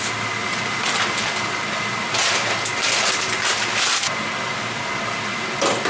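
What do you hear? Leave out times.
A stainless steel pot and its glass lid being handled, in scattered clinks and clatters over a steady hiss.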